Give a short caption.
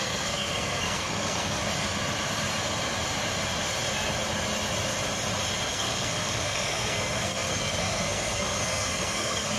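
Nilgiri Mountain Railway X class rack-and-pinion steam locomotive moving slowly while shunting, with a steady hiss of steam.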